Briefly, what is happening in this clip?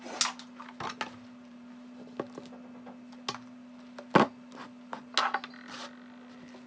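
Breakfast tableware handled on a wooden table: a glass bowl, a metal spoon and glass containers set down and moved, giving scattered knocks and clinks, a few of them ringing like glass. A low steady hum runs underneath.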